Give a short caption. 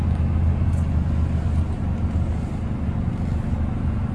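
Steady low hum of a 2022 GMC Terrain AT4's 1.5-litre turbo four-cylinder idling, heard from inside the cabin.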